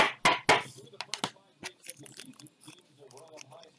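Rigid clear plastic toploader card holders clacking as they are handled: three sharp clacks in quick succession, then a couple of lighter clicks.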